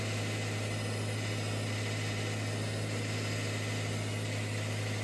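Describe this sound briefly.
Compound-turbo 5.9 Cummins diesel in the pickup idling on the chassis dyno.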